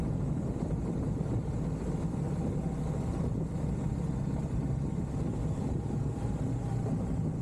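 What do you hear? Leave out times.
A vehicle engine running steadily with a low rumble that holds the same level throughout.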